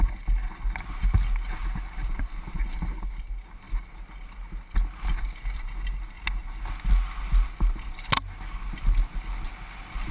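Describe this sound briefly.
Downhill mountain bike ridden fast over a rough dirt track, heard through a helmet-mounted GoPro: a steady low rumble and rattle from tyres, suspension and frame.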